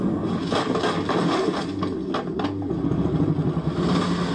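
Film trailer soundtrack during a fight scene: several sharp hits in quick succession over a low, steady rumbling drone.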